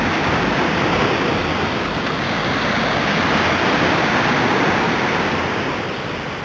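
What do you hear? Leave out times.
Small Black Sea waves breaking and washing up a sandy beach.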